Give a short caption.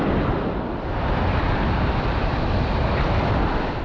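Heavy surf washing on the beach, with wind buffeting the microphone.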